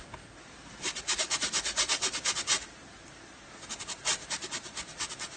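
Flat paintbrush scrubbing back and forth on canvas in quick strokes: two runs of about a second and a half each, with a short pause between.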